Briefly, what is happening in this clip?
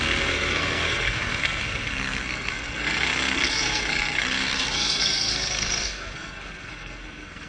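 Go-kart engine at full throttle, its pitch rising and falling through the corners.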